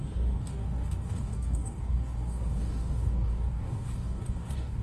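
Steady low rumble of a car's engine and road noise, heard from inside the car.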